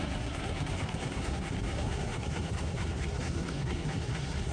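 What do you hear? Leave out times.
A.D. Baker 23-90 steam traction engine.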